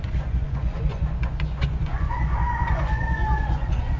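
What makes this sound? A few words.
rooster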